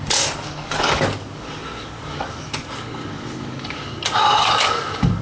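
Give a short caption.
Compact cordless impact wrench driving a bolt under the car.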